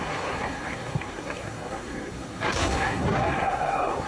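Outdoor soccer field sound with faint players' voices calling. About three seconds in comes a sudden loud burst of noise, followed by a voice-like tone sliding down in pitch.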